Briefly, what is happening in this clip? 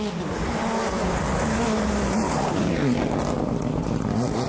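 Rally cars driven hard through corners, one after another. Their engines rev up and drop back repeatedly through gear changes and lifts.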